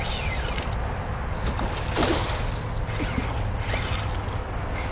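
A hooked fish splashing at the water's surface beside a kayak, with creaks and clicks from the spinning reel and kayak over a steady low rumble.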